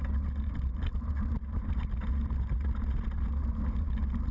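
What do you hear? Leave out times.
Mountain bike riding fast over a rough, rocky trail, heard through a GoPro HD 960: a loud, steady low rumble of wind on the microphone and tyre and frame noise, with a few small knocks over the stones.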